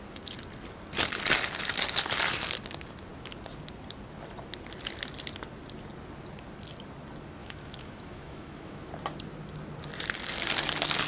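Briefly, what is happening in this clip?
Close-miked eating of a steamed siopao asado bun: the paper wrapper round it crinkles loudly in four bursts, with soft chewing and mouth sounds in between.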